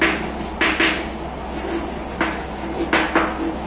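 Chalk writing on a blackboard: a run of short, irregular taps and scrapes as the letters are written.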